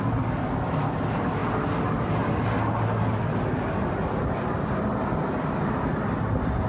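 Steady low rumbling noise with a constant low hum underneath.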